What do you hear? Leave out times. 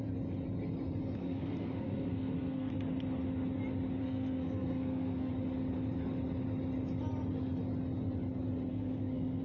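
Jet airliner cabin noise during the climb after takeoff: a steady engine drone with a constant hum, heard from inside the cabin over the wing.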